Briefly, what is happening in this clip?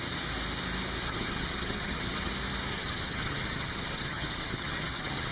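Steady high-pitched chorus of forest insects such as cicadas, swelling slightly at times.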